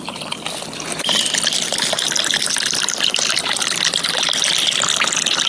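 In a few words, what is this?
stream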